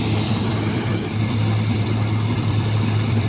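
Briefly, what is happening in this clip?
New Holland 3790 combine harvester running while it cuts wheat: a steady low engine drone with machine noise.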